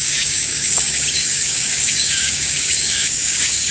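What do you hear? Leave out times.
Summer chorus of cicadas.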